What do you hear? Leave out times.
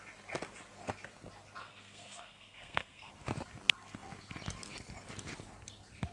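Tarot cards being dealt and laid down on a cloth-covered table: irregular light taps, slaps and slides of card on card and card on cloth.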